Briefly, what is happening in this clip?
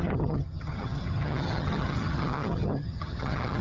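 Mountain bike rolling fast down a dirt jump line.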